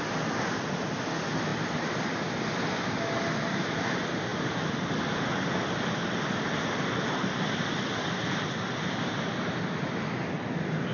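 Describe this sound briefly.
Steady rushing of wind and water on the open deck of a moving ferry, with a faint low hum underneath.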